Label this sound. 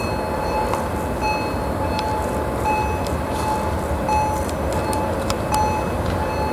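bell, freight train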